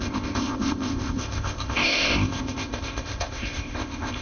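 Graphite pencil scratching on drawing paper in quick, faint shading strokes as the hair is darkened, with one louder rasping stroke about halfway through.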